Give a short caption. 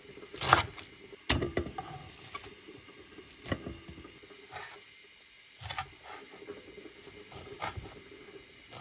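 Chef's knife chopping young napa cabbage and perilla leaves on a wooden cutting board.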